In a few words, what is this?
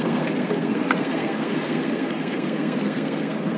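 car washing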